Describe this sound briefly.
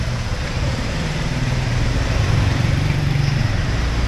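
Street traffic.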